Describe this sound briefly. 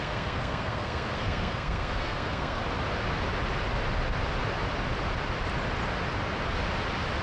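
Steady rushing noise of a mountain waterfall or cascading creek, even and unbroken.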